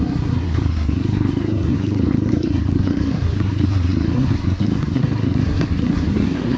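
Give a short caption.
Honda CRF150L trail bike's single-cylinder four-stroke engine running under load, its revs rising and falling.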